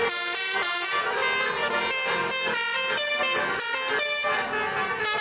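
Bus 'telolet' horn, a set of multi-tone air horns, playing a quick tune of short changing notes.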